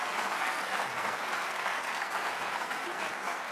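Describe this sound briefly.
Studio audience applauding.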